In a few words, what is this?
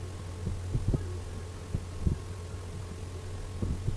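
mouse click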